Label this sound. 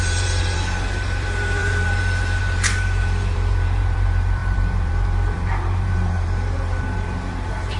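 vehicle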